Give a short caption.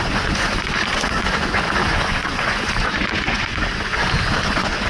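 Mountain bike riding down a rough, rocky trail: tyres crunching over stones, with frequent irregular knocks and rattles from the bike. A steady low rumble of wind on the action camera's microphone runs under it.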